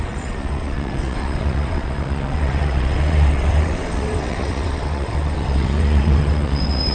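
Street traffic noise: a steady low rumble of passing vehicles that swells about halfway through and again near the end. A faint, high, steady squeal starts near the end.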